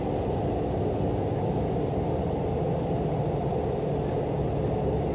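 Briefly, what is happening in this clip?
Cabin noise of a Korail Mugunghwa-ho RDC diesel railcar under way: a steady, loud drone of the underfloor diesel engine and wheels on the rails.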